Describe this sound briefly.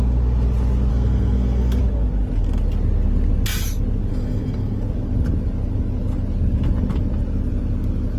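Chevrolet C6500 rollback truck's engine idling steadily.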